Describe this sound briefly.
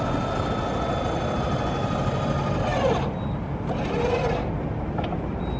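PowerMate L1 stair climber's 12 V electric lift motor whining as it runs a climbing cycle.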